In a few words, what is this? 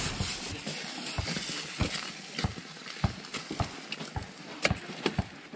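taps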